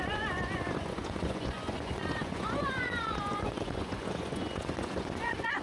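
Steady rain pattering down, a dense crackle of drops striking water and surfaces.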